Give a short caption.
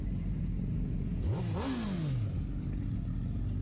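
Superbike engine running with four quick throttle blips, each rising and falling in pitch.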